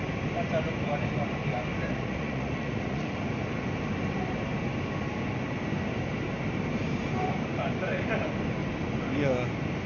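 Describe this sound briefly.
Steady running noise inside an electric commuter train carriage, a dense rumble with a faint steady hum.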